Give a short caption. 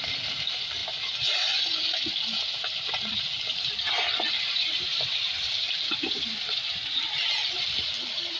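Hot oil sizzling steadily in an iron wok as food fries.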